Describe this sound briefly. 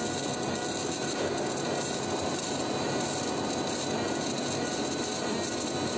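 Welding arc of an automatic narrow-gap welding machine burning steadily deep in the weld groove: a loud, continuous, dense crackling hiss.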